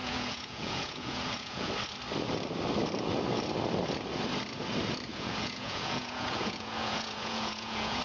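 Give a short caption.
Keck-Gonnerman steam traction engine running while belted to a sawmill.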